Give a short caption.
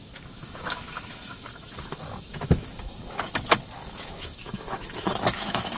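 Keys jangling, with light clicks and knocks.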